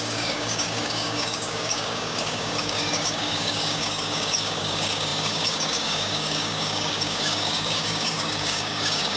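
Heavy diesel earthmoving machinery running steadily under work, a constant engine drone under dense mechanical clatter.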